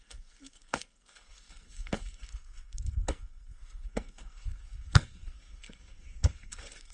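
Hands striking a volleyball back and forth in a two-person rally: a series of sharp slaps, roughly one a second.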